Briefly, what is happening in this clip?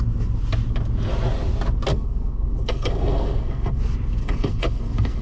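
Mercedes-Benz C 220 d's 2.0-litre four-cylinder diesel engine and tyres on the move, a steady low rumble.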